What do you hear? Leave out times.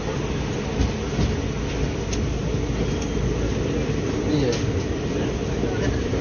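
Passenger train running along the line, a steady low rumble heard from inside the coach, with a few short clicks.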